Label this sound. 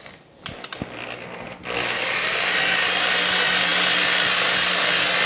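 rotary polisher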